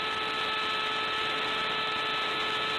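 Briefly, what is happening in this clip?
Electric motor and propeller of a Dynam Hawk Sky RC plane running at steady cruise throttle: a steady hum of a few tones over a hiss, heard through the FPV video link's audio.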